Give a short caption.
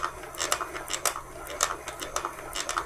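Singer 401A sewing machine's internal mechanism turned slowly by hand.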